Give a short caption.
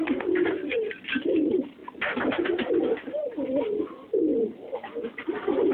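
A pair of white Kalduma high flyer pigeons cooing almost without pause, a low warbling coo repeated over and over. A few short sharp knocks break in.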